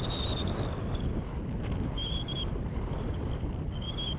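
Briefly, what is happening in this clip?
Rushing wind and airflow buffeting the microphone of a camera mounted on a radio-controlled glider in flight, steady and loud throughout.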